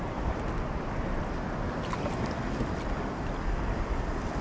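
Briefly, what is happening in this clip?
Wind buffeting the microphone over choppy sea water lapping against a kayak's hull.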